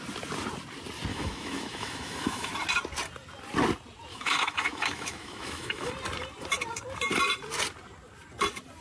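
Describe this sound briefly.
Tent fabric rustling and crinkling as a folded tent is pulled out of its storage bag by hand.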